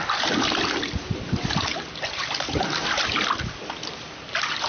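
A border collie mix splashing in a shallow tank of water, pawing and dipping its muzzle after goldfish: many irregular splashes and sloshes.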